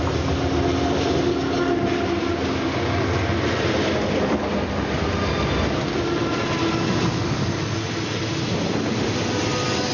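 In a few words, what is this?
freight train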